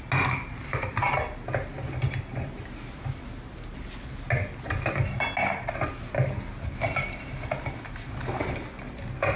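Scattered, irregular metal clicks and taps as steel wire cutters are handled and fitted around a rusted screw on an antique globe's metal meridian ring and stand.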